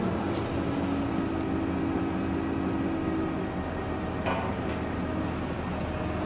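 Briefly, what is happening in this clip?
Mobile crane's engine running steadily, its pitch stepping up and down several times as the crane works. A few sharp knocks stand out over it.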